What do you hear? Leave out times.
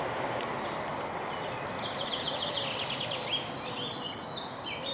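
Many short, high bird chirps throughout over a steady outdoor background hiss.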